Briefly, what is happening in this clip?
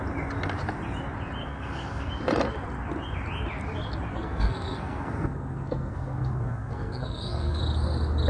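Small birds chirping in short calls.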